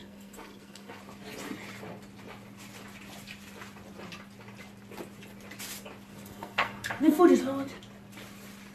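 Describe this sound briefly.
Short vocal murmurs from people eating.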